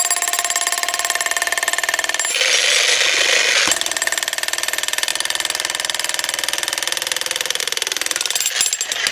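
VEVOR 3500 W electric demolition hammer with a chisel bit hammering rapidly and steadily down into a stone slab until the slab splits through. It stops about eight seconds in, followed by a few separate knocks.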